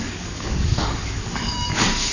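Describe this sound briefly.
Footsteps on a hard floor.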